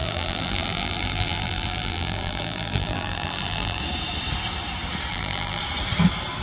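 GWR Manor class steam locomotive No. 7812 moving off slowly with a steady hiss of steam. Near the end come a few slow exhaust chuffs, about two-thirds of a second apart.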